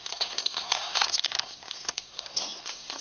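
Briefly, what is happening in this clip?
Clear plastic evidence bag crinkling and rustling as it is handled in nitrile-gloved hands, with many small irregular clicks and ticks.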